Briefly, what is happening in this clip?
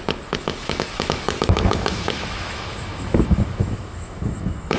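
Winda "Wishing Star" multi-shot fireworks cake firing.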